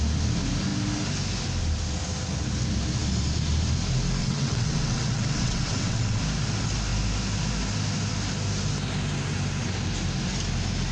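Engine rumble and road noise heard from inside a moving jeepney's open cabin, a steady low drone that doesn't let up.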